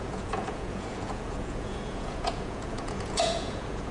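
A few small clicks and handling noises as a probe's connector is fitted to the oscilloscope's input, with the sharpest click about three and a half seconds in, over a low steady hum.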